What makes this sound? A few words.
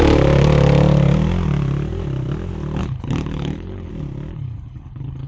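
dirt bike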